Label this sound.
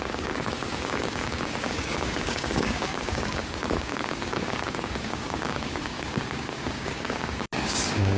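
rain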